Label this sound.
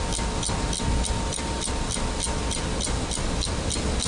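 clock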